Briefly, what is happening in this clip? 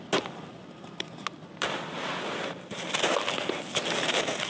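Hands crumbling and squeezing wet, gritty gravel and soil against a cast sandy-concrete block.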